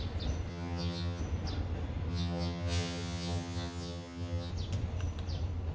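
Small birds chirping over and over in short falling notes above a steady low rumble, with a burst of hiss about three seconds in.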